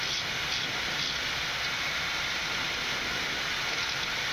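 Steady rushing noise of airflow and engines on a Boeing 787 flight deck in the climb after takeoff.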